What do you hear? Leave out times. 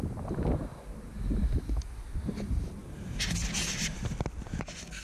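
Wind buffeting the microphone of a moving action camera, a steady heavy rumble, with indistinct voices now and then.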